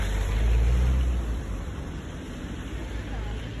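A car passing on wet asphalt, its rumble and tyre noise loudest in the first second or so and fading away about two seconds in.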